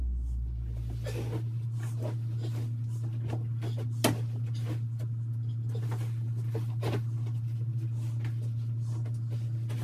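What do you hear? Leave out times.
Clothes being handled and sorted by hand: irregular fabric rustling and light knocks.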